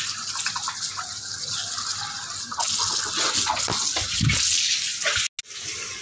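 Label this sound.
water tap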